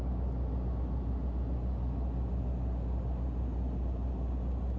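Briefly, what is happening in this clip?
Loud, steady cabin drone of a DHC-6 Twin Otter seaplane's turboprop engines in cruise, heard from inside the cabin: a deep even hum under a rough, rushing roar of propeller and engine noise.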